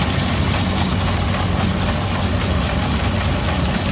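Cast-iron ice shaving machine running, its blade plate shaving a block of ice into a cup for an ice gola: a loud, steady grating hiss over a low, steady hum.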